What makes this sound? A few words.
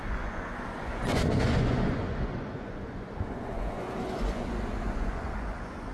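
firework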